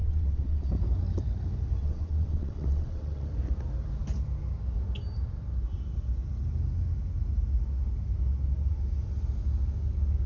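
Steady low rumble of an older Toyota car's engine and tyres heard from inside the cabin while it drives, with a couple of faint sharp clicks about halfway through.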